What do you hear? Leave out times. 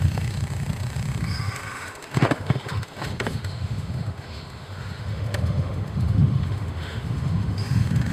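A bicycle being ridden along a road, heard as rolling noise under wind buffeting the microphone as a low, gusting rumble.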